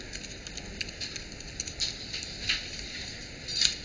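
Typing on a computer keyboard: irregular light key clicks, several a second, with one louder click near the end.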